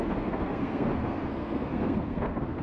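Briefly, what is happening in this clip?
Diesel-hauled sleeper train running steadily, heard from aboard: a continuous rumble of wheels on the rails with a few faint clicks from rail joints.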